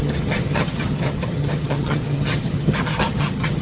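Marker pen writing on paper: a string of short, faint, irregular strokes.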